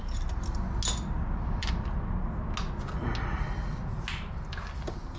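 Scattered metallic clicks and clinks of a 17 mm wrench or socket working a bolt on a truck's front suspension, roughly one a second, over a steady low hum.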